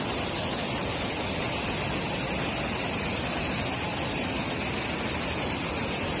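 Swollen river in flood, muddy water pouring over a rocky drop and churning in a steady rush.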